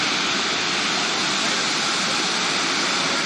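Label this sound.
tractor engine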